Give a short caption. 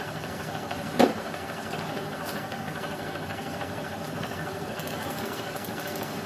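Wall-mounted split air conditioner indoor unit running with a steady hum. A few sharp plastic clicks as the louver vane is handled.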